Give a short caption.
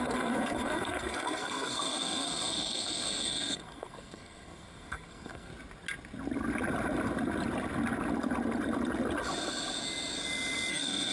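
A scuba diver breathing through a regulator: four long breaths in a slow cycle, each a rush of gurgling exhaled bubbles with some hiss, separated by short quiet pauses.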